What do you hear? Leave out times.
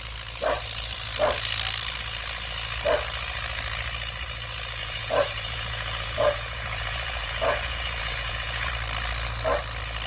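Old Belarus MTZ tractor's diesel engine running steadily under load while tilling.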